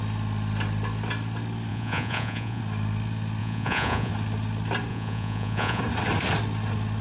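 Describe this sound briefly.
Yanmar mini excavator's diesel engine running steadily.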